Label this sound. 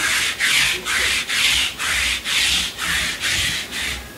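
scraping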